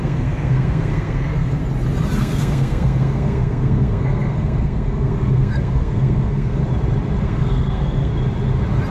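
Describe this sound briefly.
Inside a moving Maruti Suzuki Dzire: steady engine and road rumble while driving.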